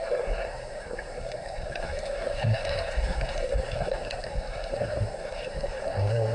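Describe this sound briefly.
Muffled bubbling and gurgling of pool water heard through a camera held underwater.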